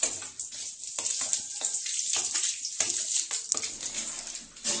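Water from a supply pipe gushing and splashing into a blue plastic drum, spraying about as the drum fills. It starts suddenly, with a louder surge near the end.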